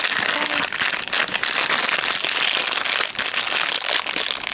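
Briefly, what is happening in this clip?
Funko Mystery Minis blind box being unpacked by hand: cardboard sliding and scraping as the insert is pulled out.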